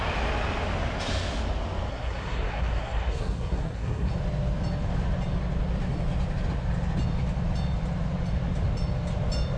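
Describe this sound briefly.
Light rail train running, a steady low rumble.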